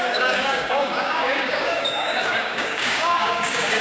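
Several young people's voices chattering and calling out over each other in a large, echoing sports hall, with a few sharp knocks.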